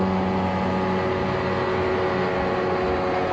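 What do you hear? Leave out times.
Outboard motor of a small aluminium boat running at speed across calm water.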